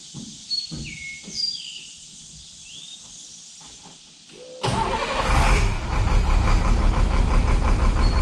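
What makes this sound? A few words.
truck engine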